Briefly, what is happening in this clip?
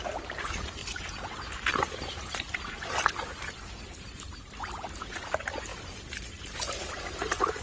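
Hands digging into wet paddy mud at a field-crab burrow: scattered squelches, slaps and small splashes over a steady low rumble.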